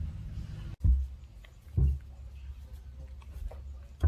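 Three short, dull thumps, about a second in, about two seconds in and near the end, the last the loudest. Faint soft clicks fall between them, over a low steady hum.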